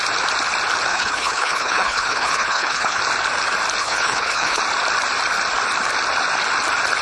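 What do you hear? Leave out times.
A small mountain creek splashing down a short rocky drop. The water runs in a steady, even rush that does not change.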